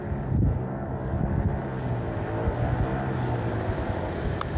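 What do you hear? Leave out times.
Engine of a giant RC Albatros D.V, a custom 124 cc inline twin built from two Zenoah single-cylinder engines and geared to a big propeller, running as a steady low drone with wind buffeting the microphone.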